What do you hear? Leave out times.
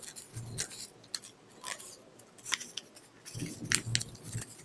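Origami paper being folded and creased by hand.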